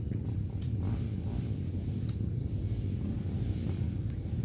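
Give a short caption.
A steady low rumble with muffled talking over it and a few short clicks.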